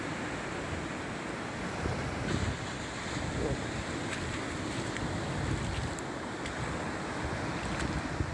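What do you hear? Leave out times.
Wind buffeting the microphone over surf washing onto a beach: a steady, loud rushing noise heaviest in the low end.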